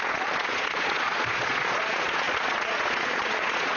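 Congregation applauding steadily, with a few voices faintly calling out.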